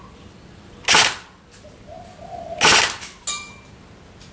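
Golden Eagle Type 96 electric airsoft light machine gun firing two short bursts about two seconds apart. The gun has full-auto only, so each brief trigger pull lets out a quick burst rather than a single shot.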